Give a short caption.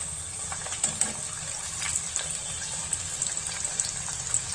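Soaked chana dal (split chickpeas) going into hot oil and deep-frying: a steady sizzle with scattered crackles and pops.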